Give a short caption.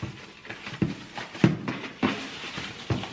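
Thin plastic bin bags rustling and crinkling as full rubbish bags are lifted out of a pull-out kitchen waste bin, with a number of knocks and thuds from the plastic bin inserts and the drawer.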